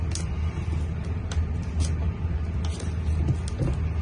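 A few light clicks and taps from handling a cordless drill's click-on attachments, scattered a second or so apart, over a steady low hum.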